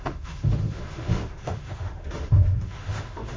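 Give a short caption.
Irregular low thuds and rumbles on the deck of a small boat at sea, with a few louder knocks.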